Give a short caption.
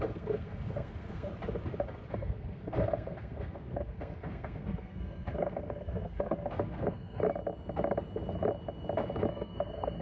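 R32 subway car rolling along elevated track, heard from inside the front car: a steady rumble of wheels and running gear with frequent clicks and knocks as the wheels cross rail joints.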